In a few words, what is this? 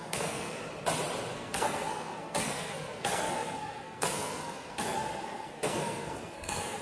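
thud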